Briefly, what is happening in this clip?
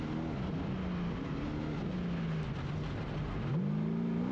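Trophy truck engine at racing speed, revving up and dropping back again and again as the driver shifts and lifts over the rough dirt road, over a constant rush of tyre, dirt and wind noise.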